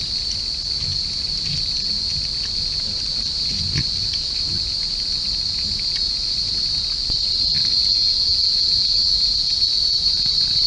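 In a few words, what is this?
insects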